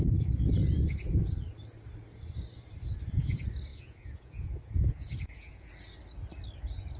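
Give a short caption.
Several small birds singing and chirping.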